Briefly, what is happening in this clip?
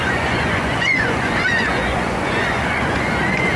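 Birds calling: many short, faint calls repeated at irregular intervals over a steady background hiss.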